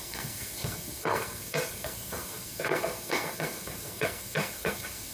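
A child's plastic toy kitchen: toy utensils and cookware tapping and clacking on the play grill, about a dozen light, irregular clicks and knocks.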